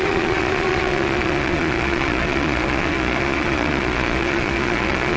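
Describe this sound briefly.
Four Emax RS2205 2600kV brushless motors of a 5-inch FPV quadcopter spinning 5x4-inch propellers: a steady whine over a continuous rush of noise.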